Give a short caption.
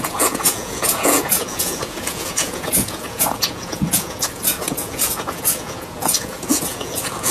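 Eating sounds: noodles slurped from a soup bowl and chewed, with many short clicks and clinks of chopsticks against ceramic bowls.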